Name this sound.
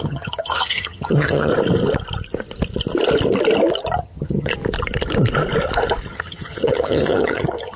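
water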